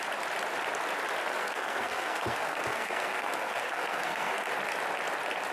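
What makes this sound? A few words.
audience applause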